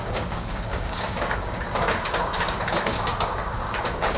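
Wind-driven hail storm: heavy wind rumble on the microphone with a dense, irregular scatter of sharp clicks from hailstones striking.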